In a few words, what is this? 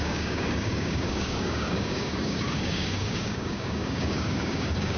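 freight train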